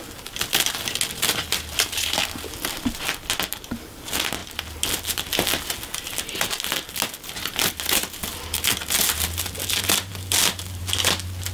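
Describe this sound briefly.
Crinkling and tearing.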